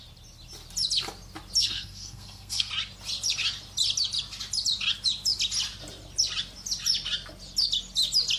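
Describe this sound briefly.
Sparrows chirping: a busy, near-continuous run of short, high chirps, with brief pauses.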